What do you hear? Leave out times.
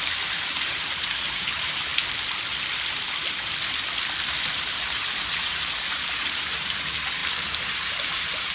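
Water leaking down the face of a wall panel and splashing onto a tiled floor.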